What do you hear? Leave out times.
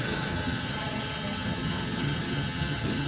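Electric tattoo machine buzzing steadily while the needle works ink into the skin of the chest.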